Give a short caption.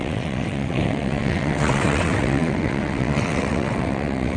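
Small ocean waves breaking and washing up a sandy beach, the rush swelling and falling with each wave, with wind buffeting the microphone.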